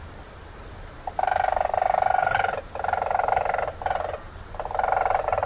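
Weasel calls during a mating attempt between a male and a female: a run of rapid, pulsing calls in four bursts of about a second or less, starting about one and a half seconds in, the third burst shorter.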